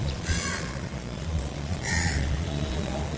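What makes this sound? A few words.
crow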